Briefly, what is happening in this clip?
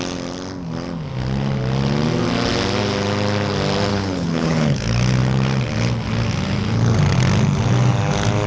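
A compact demolition derby car's engine revving up and down over and over as the car is driven hard, heard close up from the car's own hood.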